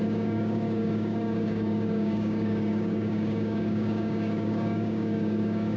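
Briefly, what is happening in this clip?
Case IH MX285 tractor running steadily under load, driving a pull-type forage harvester through its PTO while chopping rye.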